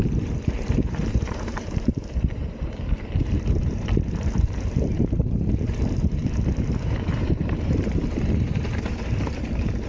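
Ibis Ripley AF mountain bike rolling over a dirt singletrack trail: a steady rough rumble of tyres and wind buffeting the microphone, with scattered clicks and rattles from the bike.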